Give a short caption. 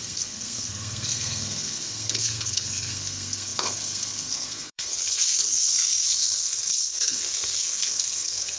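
Flour-coated eggs deep-frying in hot oil in a wok: a steady sizzle.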